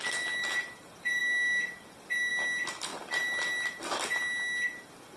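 Kitchen range oven beeping five times, a steady high tone about half a second long roughly once a second, signalling that it has finished preheating. A plastic bag crinkles between the beeps.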